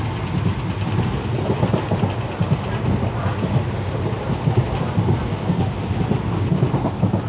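Running noise of a moving passenger train heard from inside a sleeper coach: a steady low rumble with rattling from the wheels and carriage.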